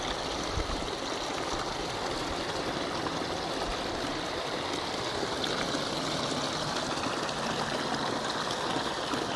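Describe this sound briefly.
A small spring stream pouring in a thin cascade over a low ledge of earth and stones and splashing steadily into a foamy pool below.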